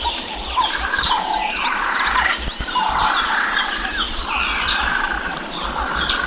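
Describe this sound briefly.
A dawn chorus of many wild birds calling over one another.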